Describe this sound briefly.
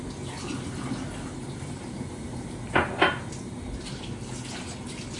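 A stainless steel pot of mung bean stew boiling on the stove, bubbling and spattering.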